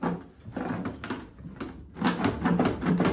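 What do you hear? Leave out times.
Thin sheet metal being pried and peeled back from a heavy concrete-filled cabinet with a pry bar.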